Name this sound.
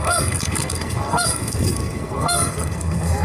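goose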